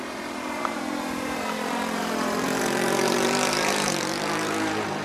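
Single-cylinder four-stroke glow engine (OS FS-120 Surpass III, freshly fitted with new bearings) of a radio-controlled Yak 54 model aeroplane running in flight, growing steadily louder as the plane approaches; its pitch dips slightly about four and a half seconds in as it passes close by.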